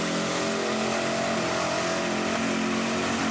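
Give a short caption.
Lifted mud trucks' engines revving hard while their oversized tires churn through deep mud. The pitch sags and climbs again several times with the throttle, over the hiss of mud being flung from the tires.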